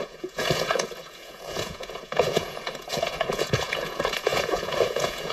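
Footsteps walking over the forest floor: an uneven run of rustling steps.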